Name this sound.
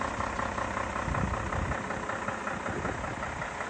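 truck engine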